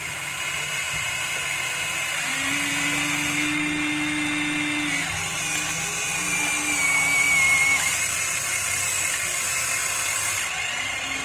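Small electric motors and gearboxes of a toy RC excavator whining as it works its boom and bucket. Motors cut in and out several times, each at its own steady pitch.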